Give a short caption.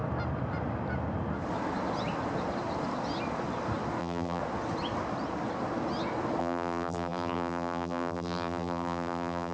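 Bird sounds from three species in turn over a steady background rush.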